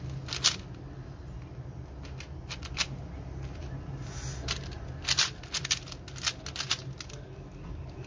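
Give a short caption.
Plastic 4x4 Rubik's cube being turned by hand: quick clacking clicks of the layers snapping round, coming in irregular flurries of several turns with short pauses between.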